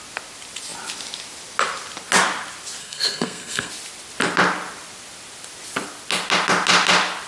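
Parts of a disassembled folding knife, the steel blade and a handle scale, being handled and set down on a cutting mat: a few faint ticks, then sharp clicks and knocks, with a quick run of about seven clicks near the end.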